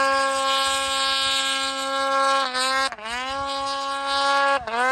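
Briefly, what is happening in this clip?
Snowmobile engine revving hard while the sled ploughs through deep powder. It holds a high, steady pitch for long stretches, and the pitch dips briefly several times and climbs back up as the throttle eases and opens again.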